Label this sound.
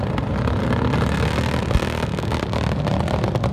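lawn mower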